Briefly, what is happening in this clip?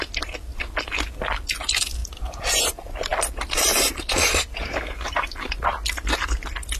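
Close-miked eating sounds: a person chewing and crunching food in a dense run of wet crackles and clicks.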